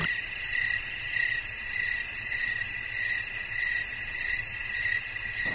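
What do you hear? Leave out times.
Night-time ambience of chirping insects: a steady, evenly pulsing high chorus.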